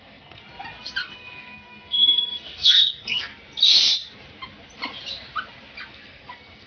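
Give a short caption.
Rhesus macaques giving many short, high squeaks and chirps in irregular succession.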